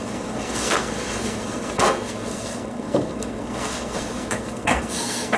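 Kitchen handling noise: about five sharp knocks and clacks of things being put down or moved, the loudest about two seconds in, with a short hiss near the end, over a low steady hum.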